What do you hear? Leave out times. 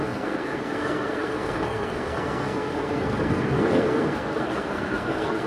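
Delta 3D printer running a print: its stepper motors whine in shifting tones over a steady whir as the print head moves.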